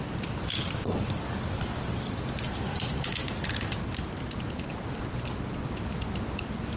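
Plastic Lego pieces clicking and rattling as they are handled and snapped together by hand: scattered small clicks, the loudest pair about a second in, and a quick run of clicks around the middle.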